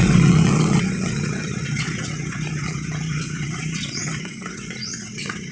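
A small vehicle engine running steadily, then dropping much lower about half a second in, with rain hissing underneath. Near the end come three short, high rising chirps.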